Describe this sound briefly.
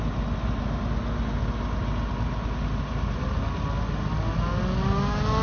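Self-propelled forage harvester and a truck's diesel engine running in a silage-corn harvest.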